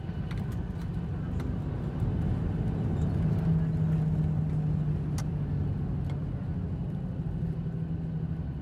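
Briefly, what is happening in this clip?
Cabin noise of a jet airliner rolling out on the runway after touchdown.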